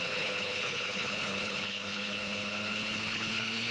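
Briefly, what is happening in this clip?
Motorcycle engine running on a lap of a track.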